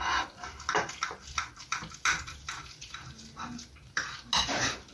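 A table knife cutting through an egg-and-bacon omelette, scraping and clicking against a ceramic plate: a handful of sharp, irregular scrapes and taps.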